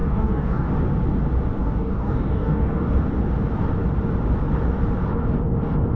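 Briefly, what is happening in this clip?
Steady low rumble of a moving vehicle, heard from inside, with a faint constant hum above it.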